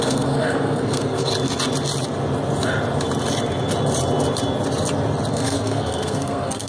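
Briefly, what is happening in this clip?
Crepe paper and floral tape rustling and crinkling close up as the tape is wound around a wire stem, with many small crackles throughout.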